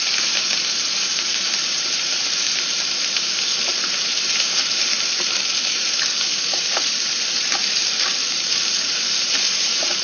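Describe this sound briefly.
Shrimp, an egg and fish balls sizzling on a hot grill pan, a steady hiss, with a few light clicks of a metal fork against the food and pan.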